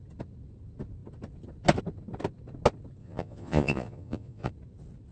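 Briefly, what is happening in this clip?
Irregular clicks, taps and light knocks of hands and tools working inside the base of a Samsung stand-type air conditioner's indoor unit.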